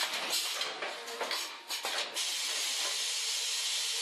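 Shin Heung SHPF-400 automatic punching and wire-forming binding machine running: an irregular clatter of metal knocks from its mechanism for about two seconds, then a steady hiss from about two and a half seconds in.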